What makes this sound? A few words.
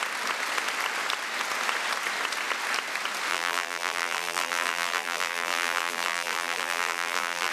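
audience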